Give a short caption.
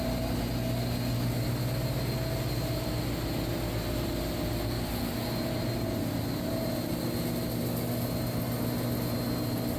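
Steady drone of a running air-cooled chiller's fans and compressors, with several humming tones that swell and fade, while a refrigerant recovery machine pulls the charge out of the leaking chiller next to it.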